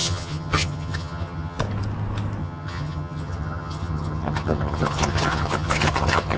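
Leafy cottonwood branches and twigs rustling and crackling, the sharp snaps growing dense about four seconds in, over a low steady hum.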